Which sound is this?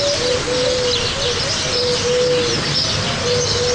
Soundscapes > Nature
Birds village Azores
birds in Agua de Alto, Azores
birds, nature